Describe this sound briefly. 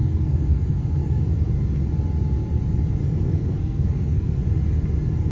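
Steady low rumble of a jet airliner rolling along the runway, heard inside the cabin, with a faint steady whine above it.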